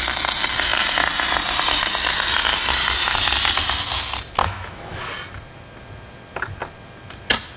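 Hand glass cutter scoring a sheet of mirrored glass along a straightedge: a continuous, high, scratchy hiss of rapid fine ticks for about four and a half seconds, which stops suddenly. After it come a few sharp knocks, the loudest about a second before the end.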